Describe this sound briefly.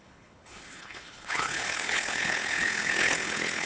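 Electric power tool motor whining in three runs, spinning up and winding down each time.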